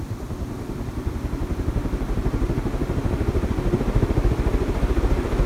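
1985 Casablanca Zephyr 52-inch ceiling fan running in reverse and speeding up. It grows steadily louder, with a fast, even low pulsing from the wobbling fan.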